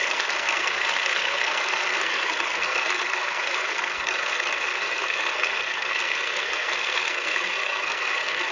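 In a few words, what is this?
lawnmower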